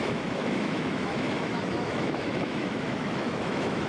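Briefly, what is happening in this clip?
Steady rumble of a catamaran ferry under way at speed, its engine noise mixed with rushing water and wind buffeting the microphone, with a faint high steady whine.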